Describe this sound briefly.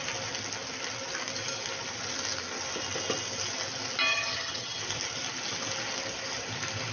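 Sliced potatoes shallow-frying in oil on a tawa with a steady sizzle. A metal fork clinks against the pan a few times as the pieces are turned, each clink ringing briefly.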